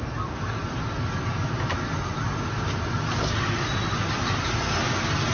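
Steady engine and road rumble heard inside the cabin of a car moving through traffic, with a couple of light clicks.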